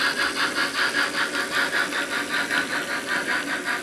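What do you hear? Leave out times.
H0 model steam locomotive's sound, played through the model's speaker: steady, rapid chuffing as it runs.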